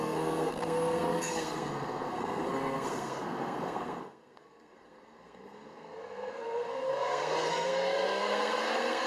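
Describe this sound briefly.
Performance car engines accelerating hard, several times over: each engine note climbs in pitch through the gears.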